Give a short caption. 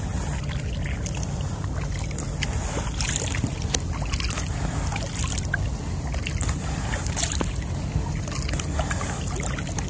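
Kayak paddle strokes dipping and splashing in calm water, with dripping from the blades.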